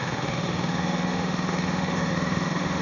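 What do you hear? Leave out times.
Modified toy washing machine's motor and drum at full-speed spin, with a loud, steady whine.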